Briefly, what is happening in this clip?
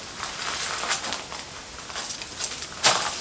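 Footsteps on a dirt path strewn with dry leaves and loose stones, in an irregular walking rhythm.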